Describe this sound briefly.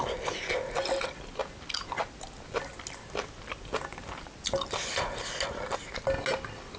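Close-up eating sounds: chewing and crunching mouthfuls of rice mixed with crisp seasoned cucumber and braised kimchi, with wet mouth clicks and smacks.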